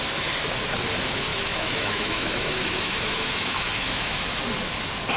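Stage fog machine hissing steadily as it sprays, easing off slightly near the end. A short, louder burst of noise comes just before the end.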